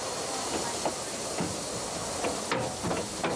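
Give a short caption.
A 2 ft narrow-gauge steam train running, heard from an open-sided carriage: a steady rumble and clatter of the carriage wheels on the rails with irregular clicks and knocks, and the hiss of the steam locomotive working ahead.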